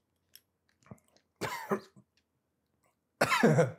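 A man coughing and clearing his throat twice, about one and a half seconds in and again near the end, from the burn of neat habanero shrub he has just tasted. A few faint clicks of the dropper bottle come at the start.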